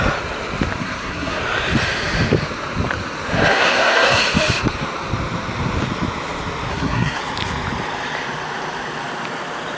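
Wind buffeting the microphone in uneven gusts, with a louder rush of noise lasting about a second, about three and a half seconds in.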